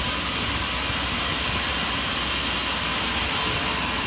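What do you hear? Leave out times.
An engine-driven machine running steadily.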